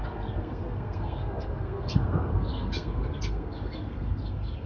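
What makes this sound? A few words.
birds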